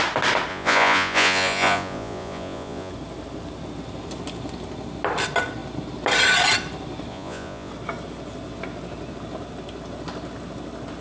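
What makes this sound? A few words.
cooking utensils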